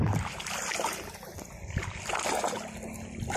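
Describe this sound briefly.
Shallow floodwater sloshing and splashing as a person wades shin-deep through flooded paddy stubble, legs pushing through the water.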